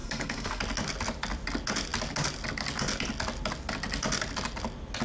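Typing on a computer keyboard: a quick, irregular run of key clicks that stops near the end.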